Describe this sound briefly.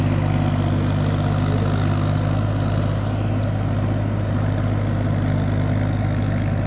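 Farm tractor's diesel engine running steadily under load while it ploughs a flooded paddy field, with mud and water churning under its wheels as it passes close.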